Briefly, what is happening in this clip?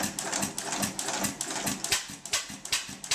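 3 1/2 HP Gould, Shapley & Muir hit-and-miss gas engine running.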